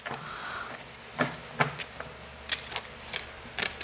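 Tarot cards being shuffled by hand: about eight sharp snaps and taps of the cards against each other and the deck, at uneven intervals.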